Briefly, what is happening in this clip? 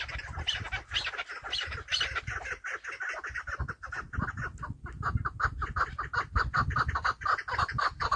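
A partridge calling in a fast, continuous run of repeated notes.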